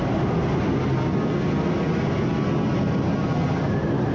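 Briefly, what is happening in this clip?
Steady vehicle running noise, unbroken and heaviest in the low end, heard from a vehicle moving along the street.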